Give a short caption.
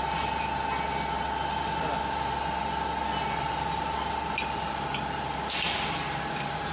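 Wire-mesh conveyor of a brake pad production line running.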